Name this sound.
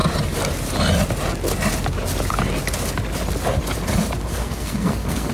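horse hooves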